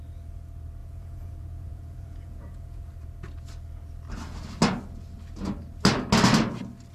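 A few sharp knocks and short noisy rattles of objects being handled, clustered about halfway through, over a steady low hum.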